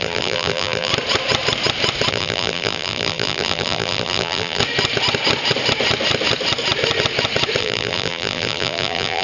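Airsoft electric rifle firing on full auto in one long continuous burst, a rapid, even rattle of shots that stops about nine seconds in.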